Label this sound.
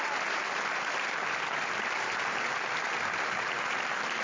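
crowd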